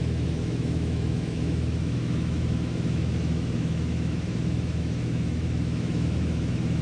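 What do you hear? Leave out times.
A small propeller airplane's engine drones steadily in cruise, heard from inside the cabin. The drone is an even hum with a slow beat in its lowest note later on.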